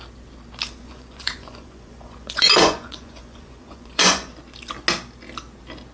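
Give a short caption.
Close-miked chewing and wet mouth sounds of someone eating fried beef and rice, in short irregular smacks and clicks. Chopsticks tap against the dishes now and then.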